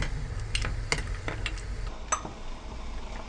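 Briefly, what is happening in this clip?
Beef-bone broth at a rolling boil, bubbling steadily, while a ladle scoops it out, knocking and clinking against the pot rim and a glass measuring cup several times.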